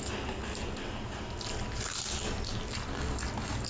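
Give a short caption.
Close-miked eating sounds: fingers mixing and squeezing rice with kadhi on a steel plate, with small wet clicks and chewing.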